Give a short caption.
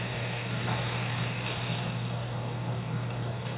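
Steady rush of a pool's water jet over a low, even hum, with a Doberman puppy wading and splashing in the shallow water.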